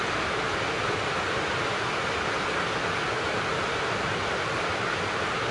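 Steady rain falling over a town, an even hiss with no breaks.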